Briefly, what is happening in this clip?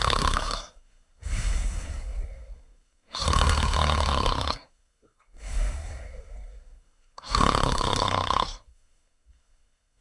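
A person snoring in a steady sleep rhythm.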